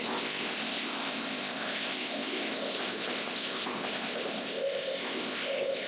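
Chalkboard duster wiping chalk off a green chalkboard: a dry rubbing hiss in repeated back-and-forth strokes.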